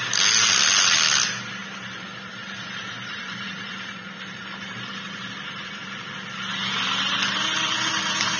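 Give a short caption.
Small electric motors of two remote-control toy tractors whirring steadily as they strain against each other in a tug-of-war through muddy water.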